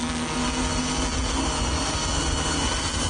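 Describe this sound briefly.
Wind buffeting the phone's microphone on a bicycle coasting fast downhill.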